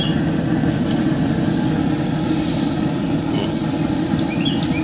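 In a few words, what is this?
songbird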